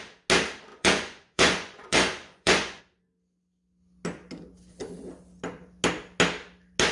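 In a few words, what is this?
hammer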